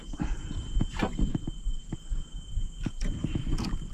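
A hooked fish splashing at the water's surface beside an aluminium boat as it is drawn toward a landing net, with irregular knocks and clicks throughout.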